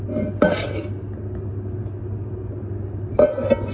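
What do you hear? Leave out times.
Metal spoon striking a stainless steel mixing bowl.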